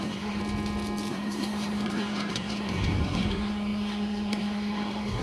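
Dry spice rub shaken from a shaker onto raw pork slices on paper: faint scattered ticks and patter over a steady electrical hum, with a soft knock a little past the middle.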